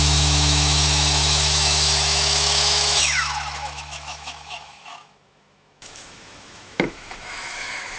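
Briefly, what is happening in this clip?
Circular saw running.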